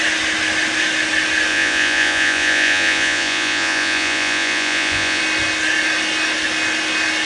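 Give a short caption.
Small handheld hair dryer running steadily on its low setting: an even rush of air with a low hum and a higher whine.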